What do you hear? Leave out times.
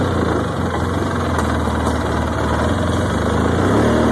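Polaris ATV engine running while riding, its pitch dipping and rising again a few times as the engine speed changes.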